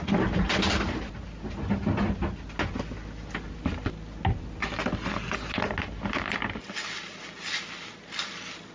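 A spatula scrapes and clatters on a ceramic plate as a pancake is slid into a bowl. A string of plastic crinkles and clicks follows as a resealable bag is handled and opened, loudest a little after five and a half seconds in. Near the end there is a soft rustling of dried bonito flakes being picked from the bag.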